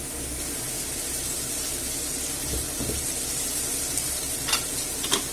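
Chopped onion, garlic and red pepper frying gently in olive oil in a pan, a steady sizzle, with a few faint light taps about two and a half seconds in and again about four and a half seconds in.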